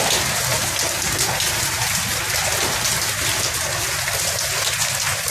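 Rain falling on wet paving in a stone lane: a steady hiss dotted with many small, sharp drop ticks.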